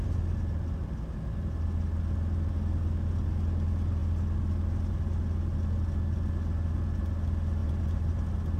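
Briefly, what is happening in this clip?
Light aircraft's piston engine and propeller running at low power, heard from inside the cockpit.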